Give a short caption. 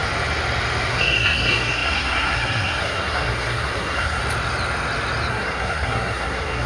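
Distant New Holland CX740 combine harvesters running steadily at work, a low engine hum with a wash of machine noise.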